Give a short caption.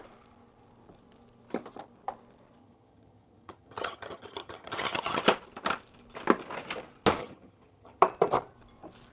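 Kitchenware being handled.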